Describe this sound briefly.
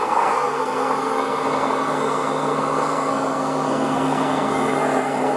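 Simulated big-rig diesel engine sound from a scale RC semi-truck's sound module, running steadily.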